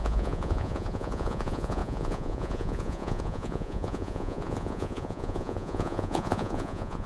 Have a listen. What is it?
ambience, railway station, city, Voronezh
Suitcases are moving (rolling) down the platform
Voronezh main rail-way terminal